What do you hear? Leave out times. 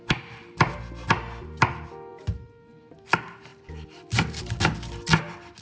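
Kitchen knife chopping broccoli and cabbage on a wooden cutting board, each cut ending in a sharp knock of the blade on the board.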